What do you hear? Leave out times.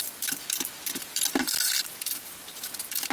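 Dense, rapid clicking and scraping of tile work: a notched trowel combing thinset on the wall and ceramic subway tiles clicking as they are set, crowded together as in time-lapse footage.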